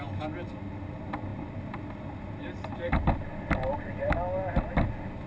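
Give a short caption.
Cockpit noise of an ASK-21 glider on aerotow: steady airflow rushing past the canopy with the tow plane's engine running faintly ahead, and frequent sharp clicks and knocks from the airframe.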